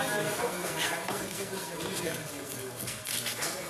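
A large knife cutting through a black pomfret on a cutting board, with a few sharp knocks of the blade, about a second in and again after three seconds.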